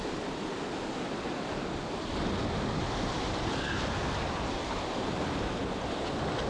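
Rough sea surf breaking and washing over and between the rocks of a reef, with wind buffeting the microphone. The surge grows louder about two and a half seconds in.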